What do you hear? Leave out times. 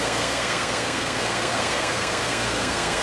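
Loud, steady rush of muddy floodwater surging through a channel and pouring over a sheet-pile wall, with wind buffeting the microphone now and then.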